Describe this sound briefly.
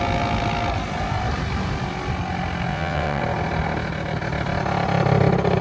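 Small single-cylinder engines running steadily.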